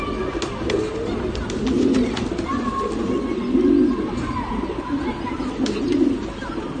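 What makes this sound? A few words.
pigeon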